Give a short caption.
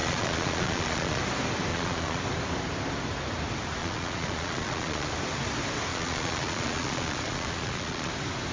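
Water from a small waterfall rushing steadily down rock slabs into a pool.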